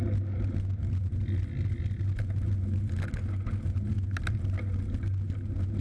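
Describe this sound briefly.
Steady low rumble from riding a cross bike along a road, with no clear changes in level.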